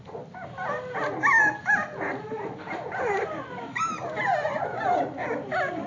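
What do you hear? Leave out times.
Three-week-old pit bull puppies crying almost without pause in short, high-pitched squeals and whimpers that bend up and down in pitch.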